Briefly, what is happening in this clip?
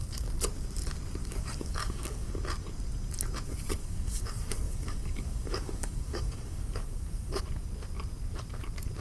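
Close-up mouth sounds of eating.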